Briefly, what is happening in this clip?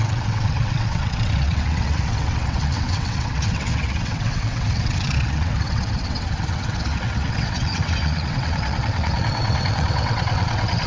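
Vintage tractor engine running steadily with a low, pulsing rumble and a few light clicks.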